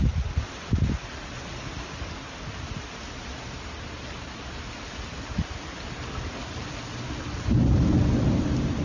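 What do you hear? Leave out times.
Steady rain hiss.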